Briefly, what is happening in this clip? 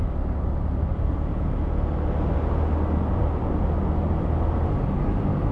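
Suzuki Gixxer single-cylinder motorcycle engine running at a steady cruise, under heavy wind and road noise, inside a road tunnel.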